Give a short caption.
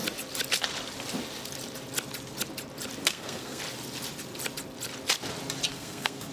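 Japchae being mixed in a large bowl: wet squishing with frequent short clicks and clinks of dishes, over a steady hum.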